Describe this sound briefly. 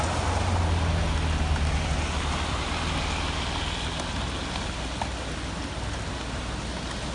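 Steady rain drumming on a car's roof and windshield, heard from inside the car.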